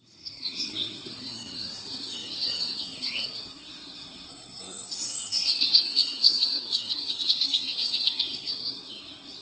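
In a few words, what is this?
songbird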